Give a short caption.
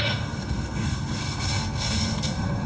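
Long, thin wooden rolling pin rolling out a thin sheet of yufka dough on a floured stone countertop: soft steady rubbing.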